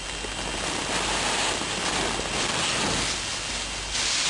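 A Shiba Inu rolling and squirming on a fabric cushion, its body rubbing against the cloth in four short rustles, the loudest about three seconds in.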